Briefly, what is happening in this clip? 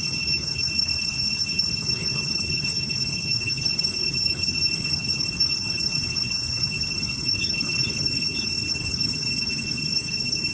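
Insects droning: a steady, high-pitched, unbroken whine.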